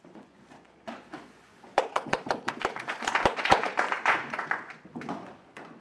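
A burst of rapid sharp claps and knocks that starts suddenly about one and a half seconds in, is densest around the middle with a few heavy knocks, and dies away about two seconds later.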